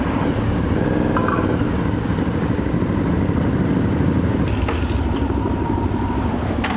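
Motorcycle engine running steadily on the move, with rough wind noise over it and a couple of short clicks near the end.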